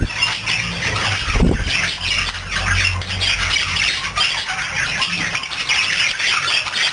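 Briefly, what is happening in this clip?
Budgerigars chattering and warbling without a break, a busy stream of quick chirps and squawks, with a few short low thumps now and then.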